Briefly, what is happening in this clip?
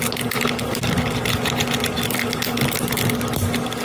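Light, irregular clicking and ticking of a small screwdriver working screws out of the plastic shell of a Sega/Hasbro I-Dog pup robot toy, with a few sharper clicks along the way.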